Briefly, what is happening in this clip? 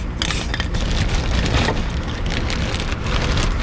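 Aerosol can of high-temperature engine enamel hissing as it sprays.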